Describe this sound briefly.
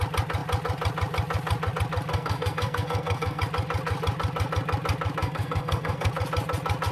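Single-cylinder diesel engine of a two-wheel hand tractor running steadily, a fast even chugging.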